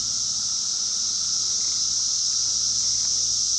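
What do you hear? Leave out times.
Steady, high-pitched drone of summer insects over the running water of a shallow creek, with a few light splashes from wading.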